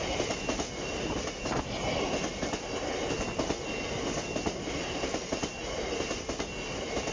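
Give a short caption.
Freight train of loaded oil tank wagons rolling past close by: a steady rumble of steel wheels with rapid clattering over the rail joints and the crossing.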